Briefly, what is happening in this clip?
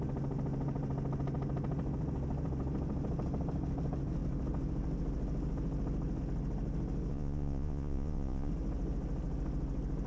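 Helicopter in flight: a steady engine and rotor drone with several constant hum tones over a fast, even blade chop, holding level throughout.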